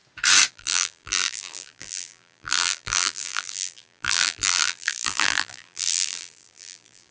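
Short rubbing strokes on card stock, about a dozen in quick runs of two to four, ending about two-thirds of the way through.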